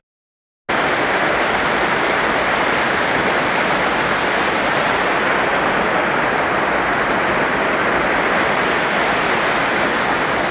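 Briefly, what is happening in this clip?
Steady rushing of a mountain stream and small waterfalls cascading over rocks.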